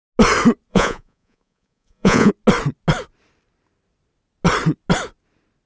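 A person's dry cough, short hacking coughs in three bouts of two, three and two, with nothing coming up: the kind of dry cough typical of asthma, influenza or irritants.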